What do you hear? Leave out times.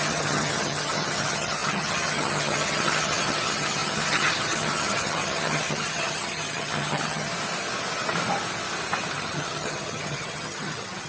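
Sweet potato washing machine running: a steady hiss like water spray over the machine's running noise, with a few light knocks.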